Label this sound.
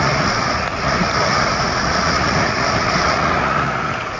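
bicycle riding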